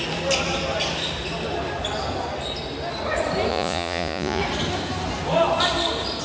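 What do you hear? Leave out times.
Sound of an indoor futsal game in a gym hall: players and spectators shouting, with the thuds of the ball being kicked and bouncing on the court.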